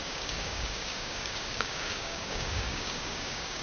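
About five sharp, single computer mouse clicks, spaced irregularly, over a steady background hiss.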